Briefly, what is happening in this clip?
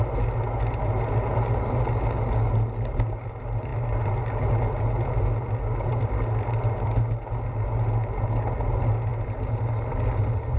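Steady low rumble of wind buffeting and tyre-on-pavement noise, picked up by a handlebar-mounted GoPro Hero 4 on a moving bicycle.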